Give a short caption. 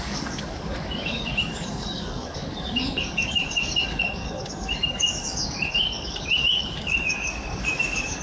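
Wild birds singing and calling: scattered short high chirps.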